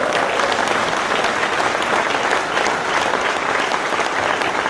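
An audience applauding, many hands clapping steadily.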